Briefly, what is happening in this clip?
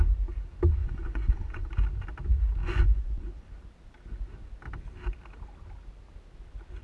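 Canoe paddling.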